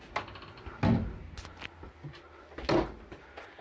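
Two overhead kitchen cabinet doors being shut one after the other: two sharp knocks about two seconds apart, with a few faint clicks before the first.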